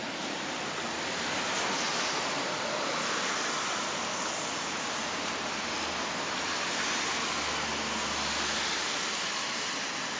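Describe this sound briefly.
Steady rushing outdoor noise of rain and city traffic.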